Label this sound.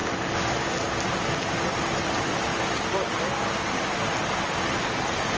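rain, water pump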